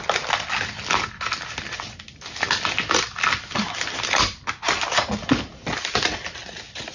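A small wrapped gift being unwrapped by hand: the wrapping crinkles and tears in irregular bursts, loudest about four seconds in and again near the end.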